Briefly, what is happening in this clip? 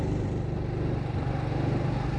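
Honda scooter's single-cylinder engine running steadily at cruising speed, with wind rushing over the camera microphone.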